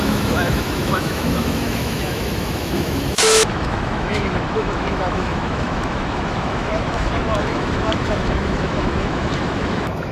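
Steady rush of the Narmada's water pouring over the Dhuandhar Falls. About three seconds in, a short loud burst breaks it, and a slightly quieter, steady rush of fast-flowing river water follows.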